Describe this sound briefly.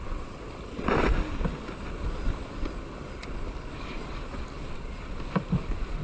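Wind buffeting the microphone over choppy sea water.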